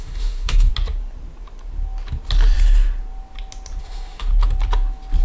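Computer keyboard typing: quick, irregular key clicks as two lines of an equation are typed out, with a short breathy hiss about halfway through.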